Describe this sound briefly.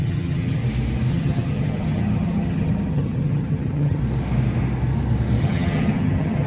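Car engine and tyre noise heard from inside the cabin.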